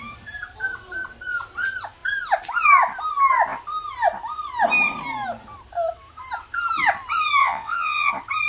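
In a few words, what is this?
puppy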